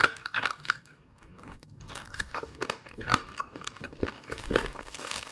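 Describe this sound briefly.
Close-miked crunching and chewing of crispy deep-fried whole chicken, bite after bite.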